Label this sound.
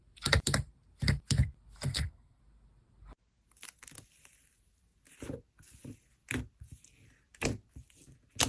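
slime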